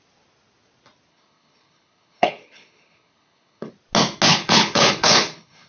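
A hammer driving a small headed nail through a thin wooden strip into a plywood board: a single knock, a light tap, then five quick strikes, about four a second.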